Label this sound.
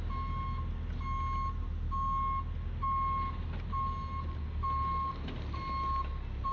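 backup alarm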